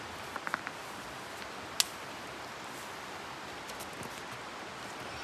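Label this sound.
branches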